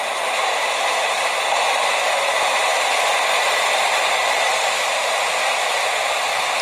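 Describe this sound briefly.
Model KiHa 283 train running along the layout track: a steady rushing of wheels and motor.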